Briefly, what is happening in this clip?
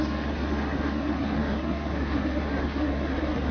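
Excavator's diesel engine running steadily, a constant low drone that holds an even pitch.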